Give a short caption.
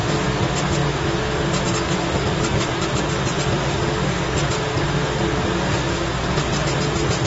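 Graphite pencil scratching on sketchbook paper in rapid short hatching strokes, over a steady low hum.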